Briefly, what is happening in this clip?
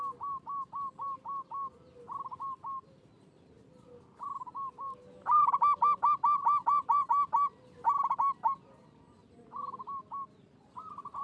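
Zebra doves calling.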